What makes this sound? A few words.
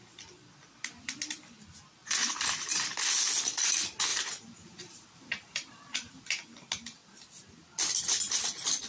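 Lego bricks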